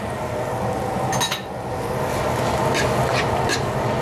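A utensil stirring diced tomatoes into frying bacon, garlic, onion and peppers in a pan, with a steady sizzle and several scrapes and clinks against the pan, the loudest about one and a half seconds in.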